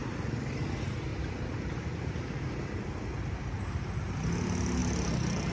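Street traffic of motor scooters and cars, a steady low rumble of engines and tyres. A single engine drone grows louder in the last second or two as a vehicle comes closer.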